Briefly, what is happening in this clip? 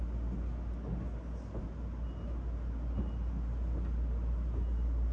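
Shonan Monorail 5000 series suspended monorail train running at speed: a steady low rumble of its rubber-tyred bogies rolling inside the track girder, heard from the front car.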